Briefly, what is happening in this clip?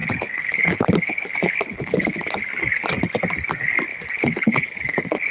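Rain pattering in a dense, irregular run of sharp ticks, over a steady high-pitched chirring chorus.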